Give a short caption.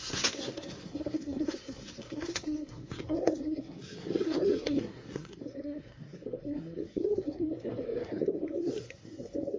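Domestic pigeons cooing over and over, with several loud flurries of wing flapping.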